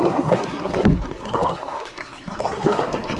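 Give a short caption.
Double-bladed paddle stroking a plastic sit-on-top kayak along, the blades splashing and dripping in the water.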